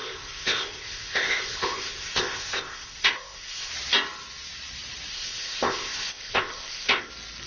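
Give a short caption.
Bratwurst sausage meat sizzling steadily as it browns on a steel flat-top griddle. Repeated sharp scrapes and clinks of a metal spatula and tongs on the griddle as the meat is chopped apart and turned.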